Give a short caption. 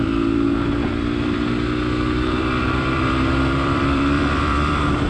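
Beta RR 125 LC Enduro motorcycle's single-cylinder engine running under way, its pitch climbing and settling several times as it revs through the gears.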